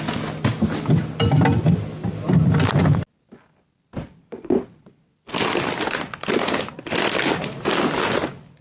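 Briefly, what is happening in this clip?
Plastic snack bags crinkling and rustling as they are handled and packed into a plastic basket, in irregular bursts with short pauses.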